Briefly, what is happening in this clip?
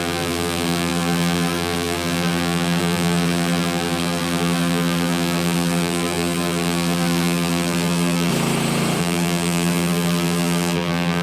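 Woodland Mills HM130 Max portable bandsaw mill running at full throttle while its band blade saws a slab off a small log on the first cut, a steady engine sound with the blade cutting.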